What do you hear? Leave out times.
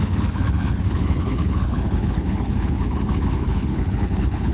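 Twin-turbo LS V8 in a regular-cab short-bed street truck idling with a steady, loud low rumble.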